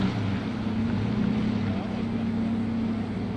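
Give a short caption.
Nissan Frontier pickup engines running as the trucks wade through a flooded trail, with water washing around them.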